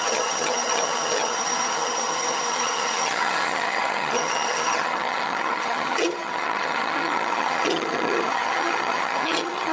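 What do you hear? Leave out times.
Hydraulic forging press running, its electric pump motor giving a steady whine with high hum tones while a red-hot steel billet is pressed between the dies.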